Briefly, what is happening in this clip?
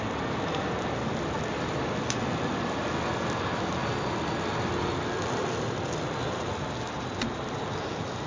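Fire burning across a tabletop model village on cotton-wool snow: a steady crackling rush of flames, with a few sharp pops now and then.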